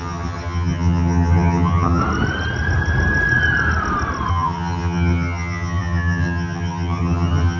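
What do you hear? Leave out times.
An emergency-vehicle siren wailing.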